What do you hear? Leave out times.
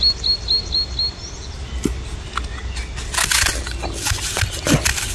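Small birds chirping in short repeated trills, with scattered sharp clicks and crunches close by as a folding knife cuts an apple open and the halves are handled.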